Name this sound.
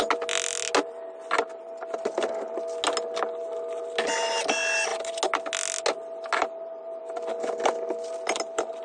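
bath bomb press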